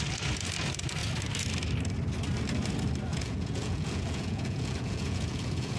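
Interior noise of a moving bus: a steady low engine and road rumble under a broad hiss of wind and tyres, the hiss growing duller about one and a half seconds in.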